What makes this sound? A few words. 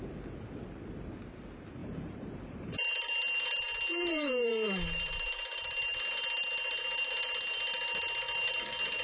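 bell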